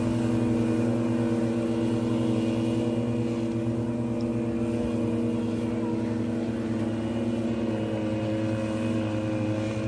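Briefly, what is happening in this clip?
Motorboat engine running steadily at an even pitch, heard close up.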